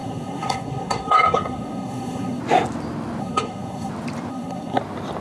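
A small twig fire crackling in a folding steel wood stove, with scattered sharp clicks and a few ringing metallic clinks, the loudest about a second in.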